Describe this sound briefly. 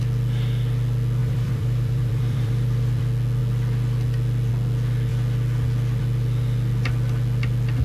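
Steady low electrical hum with evenly spaced overtones, unchanging throughout, with a few faint small ticks over it.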